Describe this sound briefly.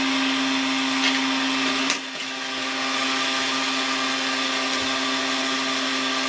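Henry vacuum cleaner running steadily, a constant motor hum with a strong held tone.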